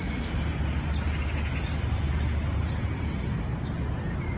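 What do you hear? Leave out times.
Outdoor park ambience: a steady low rumble of distant traffic, with scattered short bird chirps and a few louder bird calls, one of them harsh and caw-like.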